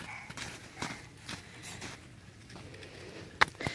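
Footsteps crunching in deep snow, a soft crunch every half second or so, with a sharp knock near the end.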